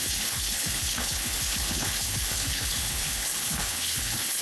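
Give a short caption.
Sliced chicken smoked sausage sizzling in hot oil in a nonstick skillet.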